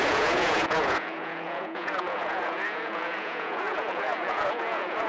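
CB radio channel audio: garbled, unintelligible voices from stations keying over one another, with a steady tone underneath. About a second in, the noisy full-range signal cuts out and a thinner, band-limited transmission takes over.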